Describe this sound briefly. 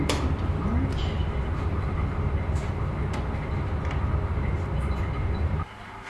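Steady low hum of a laboratory safety cabinet's fan, with light clicks and clinks of glassware and petri dishes being handled.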